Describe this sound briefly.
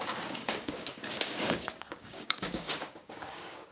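Corrugated cardboard packing being pulled and dragged out of a box: irregular scraping, rubbing and creaking of cardboard against cardboard, with sharp knocks as pieces are pulled free and set down.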